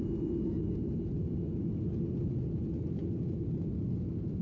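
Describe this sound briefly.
Cabin noise of a Boeing 737 rolling on the runway.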